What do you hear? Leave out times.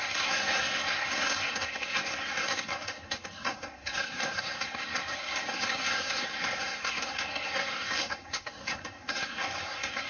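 Motorized toy race track running: the small motor and plastic gears of its lift mechanism make a steady clattering rattle. It eases off briefly a few times.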